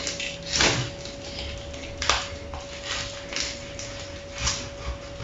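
Kitchen knife sawing through the crisp, puffed pork crackling of a roast porchetta: a handful of faint, irregular crunches.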